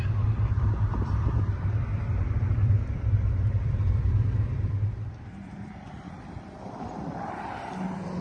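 Steady low rumble of a Nissan sedan's engine and road noise heard from inside the moving car, cutting off about five seconds in to quieter open-air ambience, where a passing vehicle rises and fades.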